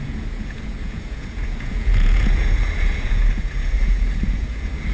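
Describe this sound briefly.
Wind rushing over the microphone of a camera carried by a skier on a downhill run, with the hiss of skis sliding on snow.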